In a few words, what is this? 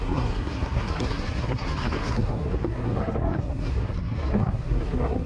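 wind noise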